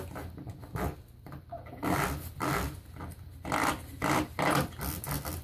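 Coiled-spring door stopper being pawed and bitten by a Yorkshire Terrier puppy, giving a series of short, irregular springy twangs and rattles.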